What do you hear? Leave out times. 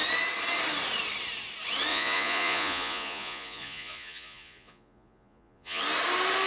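Corded electric drill boring into a wall. The motor runs at a steady pitch.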